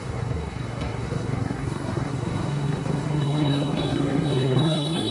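An engine running with a steady hum that grows louder over the last few seconds, with a faint high pulsed whine over the final two seconds.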